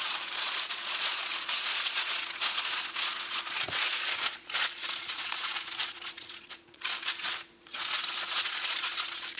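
Aluminum foil crinkling and crumpling as a foil packet is folded and crimped shut by hand, in stretches of rustling with a few brief pauses.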